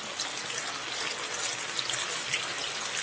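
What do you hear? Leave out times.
Crumb-coated chicken pieces deep-frying in a karahi of very hot oil: steady, dense sizzling with constant fine crackling of bursting bubbles.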